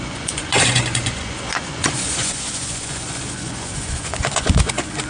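Brass scale pan handled and wiped out with a cloth by gloved hands: soft rubbing with a few sharp metallic taps and clicks, around a half to two seconds in and again about four and a half seconds in.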